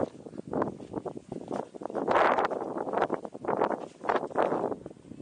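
Footsteps scuffing and crunching on a dry, stony dirt trail while walking downhill, an uneven run of steps about two a second.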